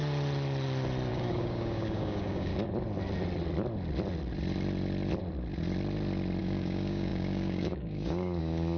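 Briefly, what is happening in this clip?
2009 Suzuki GSX-R1000's inline-four engine through a Two Brothers M2 exhaust, heard close to the muffler while riding.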